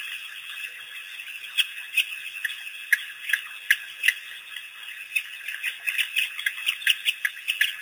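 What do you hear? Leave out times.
African wild dogs twittering.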